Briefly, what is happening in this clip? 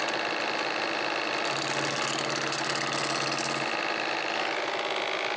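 Pullmax reciprocating sheet-metal machine running steadily while a strip of sheet steel is worked through its forming tools to shape a gutter profile. A harder, brighter clatter comes and goes several times over the machine's steady hum.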